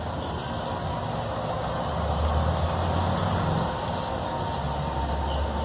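Steady low rumble of vehicle traffic, a little louder partway through. A few faint, short high chirps come in the last couple of seconds.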